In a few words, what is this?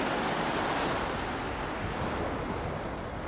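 waves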